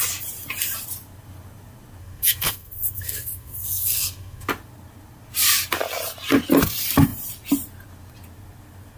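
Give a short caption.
Handling noises: scattered sharp taps and knocks and short rustles as a tablet and plush toys are handled on a carpeted floor, with quiet gaps between.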